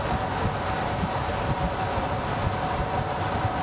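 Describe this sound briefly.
Wind rushing and buffeting on the microphone of a road bicycle moving at about 40 mph, with a low rumble and a steady hum from the tyres rolling on asphalt.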